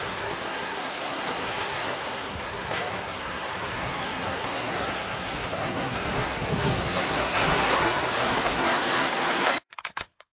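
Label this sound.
ocean waves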